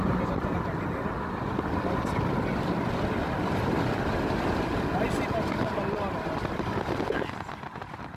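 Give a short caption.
Car road noise heard from inside the cabin while driving a paved mountain road.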